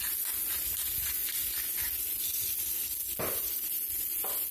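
Hand-held pepper grinder clicking in quick short strokes over a skillet during the first couple of seconds. A louder knock comes about three and a half seconds in and a lighter one near the end. Under it all is a low steady hiss from the pan of beef broth and mushroom soup heating toward a simmer.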